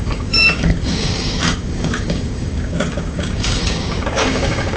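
A short, high-pitched squeak about half a second in, followed by four sharp, light clicks spread over the next few seconds.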